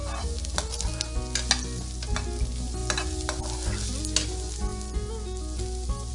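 Chopped garlic, onion and ginger sizzling in oil in a nonstick frying pan while a plastic spatula stirs them, with frequent sharp clicks and scrapes of the spatula against the pan.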